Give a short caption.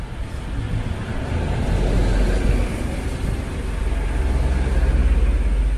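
Motor vehicles passing on a nearby road.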